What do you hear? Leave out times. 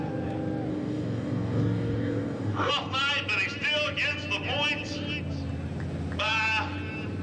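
Dirt late model race car engine running steadily at low speed.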